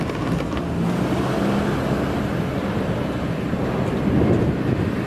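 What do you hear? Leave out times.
A train running slowly on rails: continuous running noise with a steady low hum under it.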